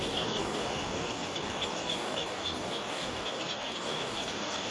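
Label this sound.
waterfall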